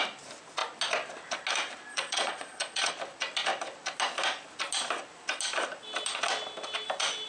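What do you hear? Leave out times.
Steel wrench working a 14 mm bolt loose on a Honda CD 70's front end.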